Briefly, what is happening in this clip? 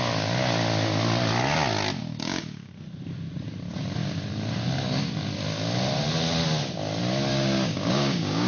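Off-road dirt bike engines revving hard, pitch rising and falling again and again as the bikes labour up a muddy, slippery climb. The sound breaks off and jumps abruptly a few times as it switches from one bike to another.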